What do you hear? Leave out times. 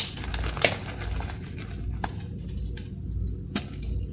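Hands crushing and packing crumbly gym chalk powder in a plastic bowl: soft crunching and crumbling with many sharp crackles.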